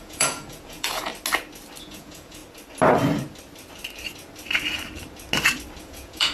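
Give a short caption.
A metal measuring spoon, a ceramic bowl and glass spice jars being handled.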